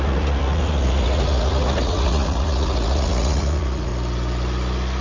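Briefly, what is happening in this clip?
Bobcat 630 skid-steer loader's engine running hard while it works a gravel stockpile, with a rushing noise over it for the first part.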